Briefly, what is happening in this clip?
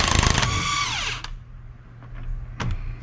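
Cordless impact wrench loosening the nut on a shock absorber's piston rod, run in two bursts.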